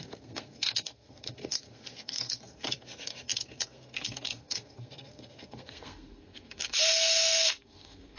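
Clinks and knocks of small metal parts and a wheeled acetal plate being handled against an aluminium extrusion, then a cordless drill-driver runs once, briefly, for under a second, driving a screw into the plate; the drill is the loudest sound.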